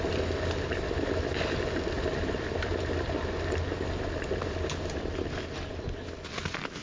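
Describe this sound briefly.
Wood fire burning: a steady hiss with frequent sharp crackles and pops.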